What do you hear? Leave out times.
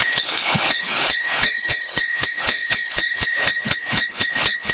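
Hand hammer forging a steel blade held in tongs on an anvil.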